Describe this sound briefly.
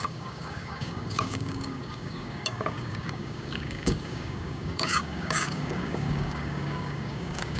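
Kitchen knife cutting cauliflower florets from the head on a wooden chopping board: scattered sharp knocks and clinks of the blade against the board and metal dishes, about eight in all.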